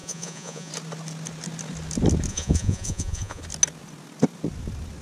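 Hand tools working on a motorcycle's front brake caliper: a string of irregular light metal clicks and clinks, with a few dull knocks about two seconds in.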